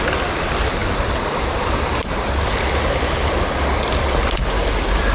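Creek water running steadily over a shallow riffle, with two sharp clicks from the baitcasting reel about two seconds apart.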